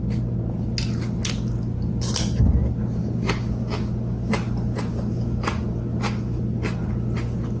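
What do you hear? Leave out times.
Close-miked chewing of crunchy food: many small crisp crunches from a closed mouth.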